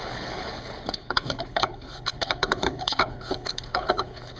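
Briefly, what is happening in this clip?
Kenmore garbage disposal running with a steady hum.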